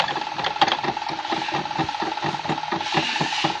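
Screwdriver turning out a small screw on a mini sewing machine's needle plate: a run of small clicks and scrapes, about five a second, over a steady faint high whine.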